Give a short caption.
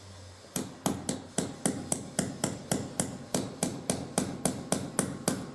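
Metal tapping on an aircraft door's hinge pin as it is worked out with long-nose pliers.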